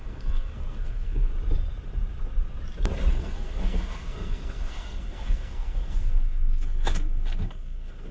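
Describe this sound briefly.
Jeep Wrangler driving over a rough dirt track.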